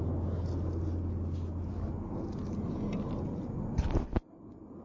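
A steady low rumble, then a few loud knocks about four seconds in as a gloved hand bumps against the chest-mounted camera.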